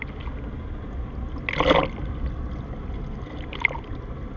Sopot, Poland, contact with the pier
contact microphones on wooden constructions of pier.
14 August 2014, ~14:00